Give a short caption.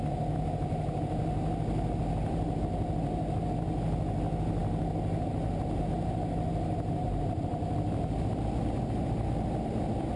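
Single-engine light airplane's piston engine and propeller running steadily, heard from inside the cockpit during a landing approach.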